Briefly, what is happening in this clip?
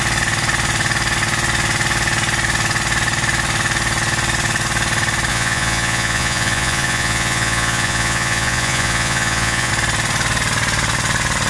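A Sanborn 4 HP vertical piston air compressor, driven by its 230 V electric motor, running steadily. The pump beats in a fast, even rhythm over a constant motor hum.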